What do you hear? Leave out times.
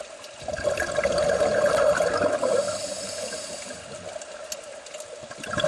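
Scuba diver's exhaled air bubbling out of a regulator, heard underwater.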